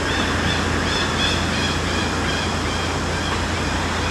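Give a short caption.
Forest outdoor ambience: a steady low rumble and hiss.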